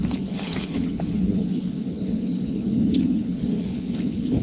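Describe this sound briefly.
Light metallic clicks and clinks of fishing pliers and a lure's hooks being handled while a caught largemouth bass is unhooked, over a steady low rumble.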